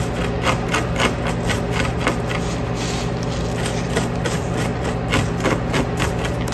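Small decorative rocks stirred together with white glue on paper with a small hand tool, giving irregular light clicks and scrapes, over a steady low hum.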